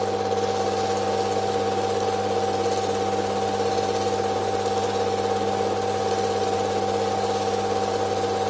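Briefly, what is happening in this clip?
Steady mechanical hum and whir of a film projector running.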